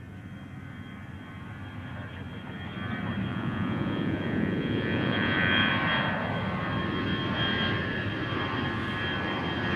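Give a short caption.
Twin-engine jet airliner flying low overhead on approach with its gear down.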